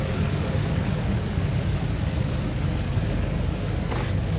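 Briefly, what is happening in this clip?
A steady, loud rushing noise with a fluctuating low rumble underneath, unbroken throughout.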